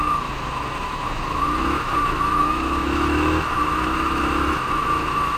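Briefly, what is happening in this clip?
Motorcycle engine accelerating away, its note rising in steps with breaks between them, over a steady hiss from the bike-mounted camera.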